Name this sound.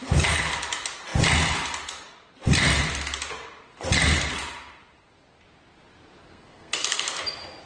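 motorcycle engine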